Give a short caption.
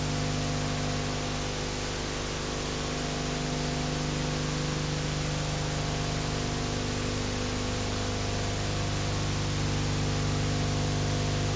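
Steady electrical hum with a layer of hiss, unchanging throughout, with no other sound.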